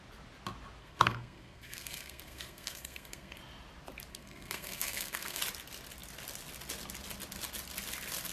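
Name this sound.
plastic bag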